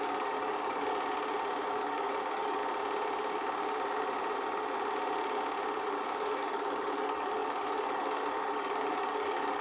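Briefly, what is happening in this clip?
8mm film projector running: a steady mechanical whir that holds unchanged throughout.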